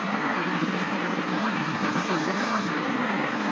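Steady background rushing noise with no breaks or single events.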